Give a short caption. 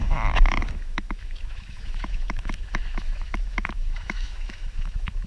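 Lake water lapping and splashing against a camera held at the surface by a swimmer, with many sharp ticks of water hitting the housing over a low rumble.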